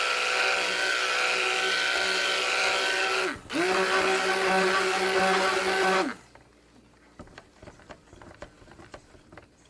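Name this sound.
stick blender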